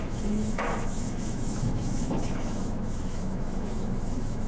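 Steady rubbing, rustling noise with a brief scuff about a second in.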